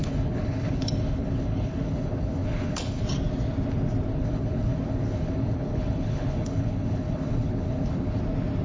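Light metal clinks of a wrench and parts against a diesel fuel injection pump's housing, with one sharp click about two and a half seconds in, over a steady hum.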